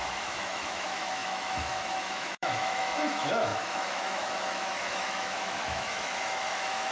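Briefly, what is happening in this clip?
Hair dryer blowing steadily, used to dry a dog after its bath.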